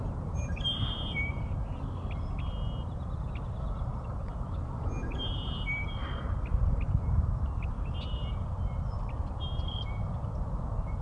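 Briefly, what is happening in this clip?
Male red-winged blackbird calling and singing in its territorial display.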